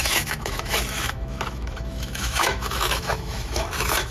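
Clear plastic blister pack of a carded die-cast toy car crinkling and clicking under the fingers in a string of sharp crackles, the loudest about two and a half seconds in and again near the end.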